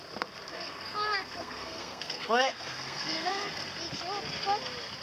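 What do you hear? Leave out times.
People's voices talking in the background.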